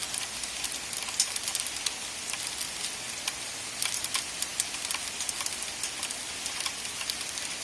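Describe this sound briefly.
Rain falling steadily: an even hiss with many small, sharp drop taps scattered through it.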